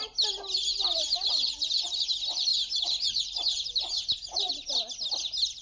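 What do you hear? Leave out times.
A crowd of baby chicks peeping nonstop in a dense, shrill chorus.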